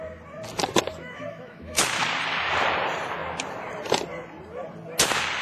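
Two loud gunshots about three seconds apart, each followed by a long echo that dies away. A few sharp clicks come about a second before the first shot.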